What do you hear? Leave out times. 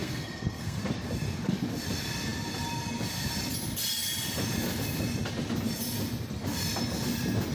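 Passenger express train rolling into a station.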